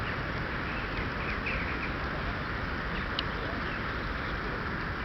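Steady outdoor rumble of wind on the microphone, with a few faint bird chirps in the first half and one brief sharper chirp a little past the middle.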